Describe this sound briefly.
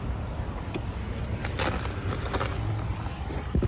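Heard from inside a car.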